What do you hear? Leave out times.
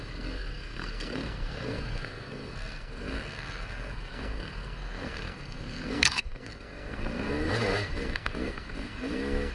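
Dirt bike engine revving up and down again and again while ridden over rough trail, with the bike rattling.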